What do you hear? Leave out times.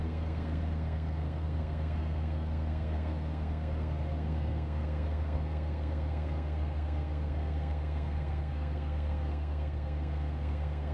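Cessna 172P's four-cylinder Lycoming O-320 engine and propeller droning steadily at constant power, heard from inside the cabin.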